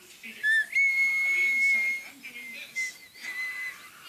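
A high whistled note held steady for about a second, after a short rising chirp, then a second, slightly wavering whistled note near the end.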